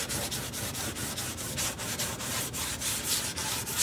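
220-grit sandpaper rubbed quickly back and forth along painted wood molding by hand, about four to five scratchy strokes a second, stopping just before the end. The sanding feathers chipped paint edges smooth.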